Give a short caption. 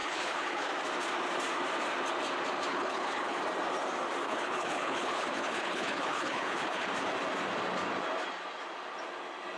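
Loaded freight train tank cars rolling past close by: the steady rumble and hiss of steel wheels on the rails, with clicks as the wheels cross rail joints.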